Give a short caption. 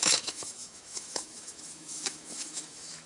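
Handling noises from a small wooden coin presentation crate and its paper certificate, moved by gloved hands as the foam pad is lifted out: a series of sharp taps and rustles.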